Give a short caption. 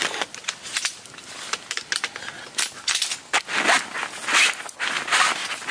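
Folding camp beds being put together: irregular clicks and scrapes of plastic legs pushed into the frames, mixed with rustling nylon fabric.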